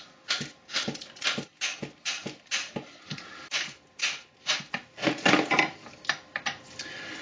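Boxford lathe apron being wound by its handwheel, its exposed gears and handwheel giving a run of sharp metallic clicks and knocks, two or three a second, with a denser clatter a little past halfway.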